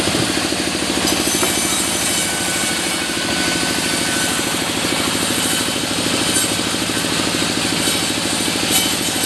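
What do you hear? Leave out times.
Sawmill band saw running steadily, its blade cutting through mahogany logs as they are fed along the table, with a constant machine hum underneath.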